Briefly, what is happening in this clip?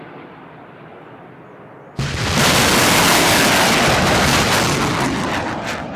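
M142 HIMARS launchers firing rockets.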